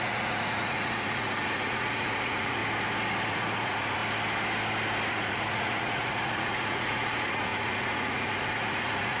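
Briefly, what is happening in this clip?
Diesel engine of a heavy Kirovets articulated tractor running steadily at a constant pitch with no revving.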